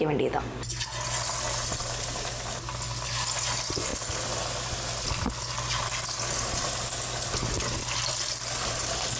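Batter-coated tilapia pieces sizzling steadily as they deep-fry in hot oil, the sizzle starting about half a second in, with a few light clicks near the middle.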